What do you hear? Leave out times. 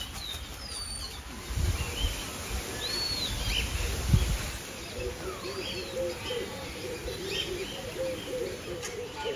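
Several birds calling: high chirps and short whistles throughout.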